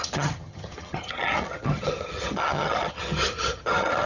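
A man panting hard through his mouth, a series of hissing breaths about a second apart with a short groan about half a second in, from the burning heat of an extremely spicy tortilla chip.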